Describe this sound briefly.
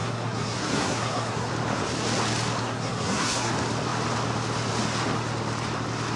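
A motor boat's engine running with a steady low hum under loud rushing of water and wind, the wind buffeting the microphone.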